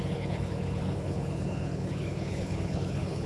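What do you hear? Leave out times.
Steady low drone of a moored fishing vessel's diesel machinery running.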